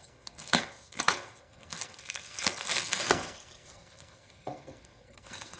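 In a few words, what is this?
plastic wrap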